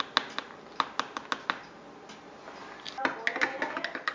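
Metal spoon clinking against a ceramic mug while hot chocolate is mixed: a run of light separate taps in the first second and a half, then a denser stretch of clinks and scraping from about three seconds in.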